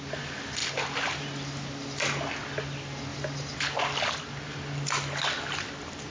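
A popping cork jerked across the water's surface, heard from underwater: sharp splashy pops every second or so, over a steady low hum.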